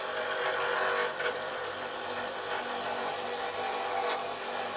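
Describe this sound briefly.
Bench grinder running with steel held against the spinning wheel.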